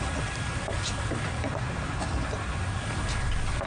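Hand marking tools on a wooden board: a few faint taps and scrapes of a wooden marking gauge, then a short, louder clatter near the end as a metal try square is laid against the board for marking.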